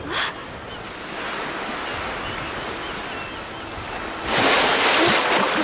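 Sea water washing steadily, then a loud surge of splashing water about four seconds in as a swimmer breaks the surface.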